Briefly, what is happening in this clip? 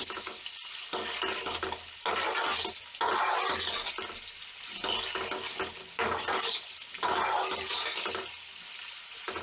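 Chopped onion, garlic and chillies sizzling in hot oil in a pan over a raised flame.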